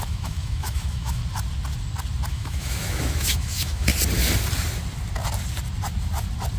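Rustling and small crackles of dry forest-floor litter, leaves and twigs being stepped on or handled, with a denser rustle a little past halfway, over a steady low rumble.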